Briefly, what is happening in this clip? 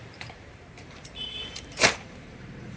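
Clothing being handled: soft rustling.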